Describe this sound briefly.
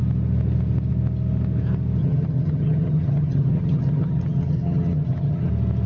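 KiHa 185-series diesel railcar's engine running under power as the train pulls away, heard inside the passenger cabin: a steady low drone whose pitch rises slowly.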